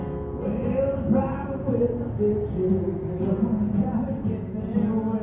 neoscenes: in front of the Drunken Lass
Prescott, AZ, USA, 1 July 2011